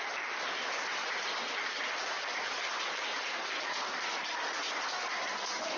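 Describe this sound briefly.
Audience of children applauding, loud and steady: dense clapping that breaks out suddenly and keeps going without a break.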